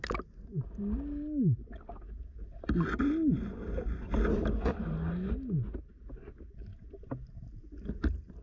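Water sloshing and rumbling against a camera held underwater, with several sharp knocks and three short muffled hums that rise and then fall in pitch.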